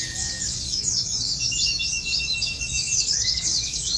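Many caged pleci (white-eyes) singing at once, a dense, rapid, high twittering chorus that never stops, with a few long, level whistled notes mixed in.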